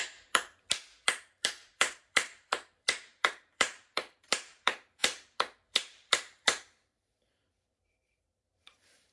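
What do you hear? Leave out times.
Hammer head being driven onto a new wooden handle by striking the handle's top end.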